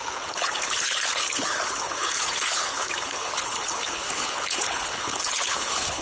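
Shallow stream running over rocks, with a few brief splashes as a hand lowers a small fish into the water to release it.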